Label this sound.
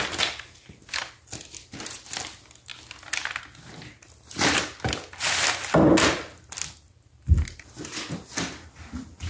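cordless drill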